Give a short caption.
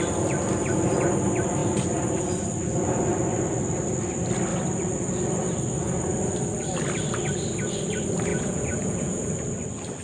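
Insects calling in a steady high shrill.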